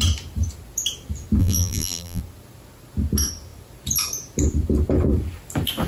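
Dry-erase marker squeaking and tapping on a whiteboard as a line of handwriting is written: a string of short strokes with a brief pause near the middle.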